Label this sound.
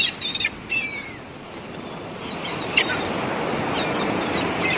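waves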